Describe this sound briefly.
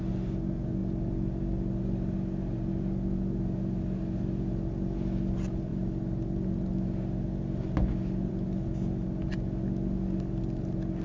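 A steady mechanical hum of several fixed pitches runs throughout.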